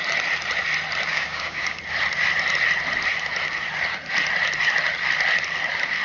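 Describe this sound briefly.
Spinning reel cranked steadily, a continuous whirring, as a hooked roach is reeled in on a bottom rig.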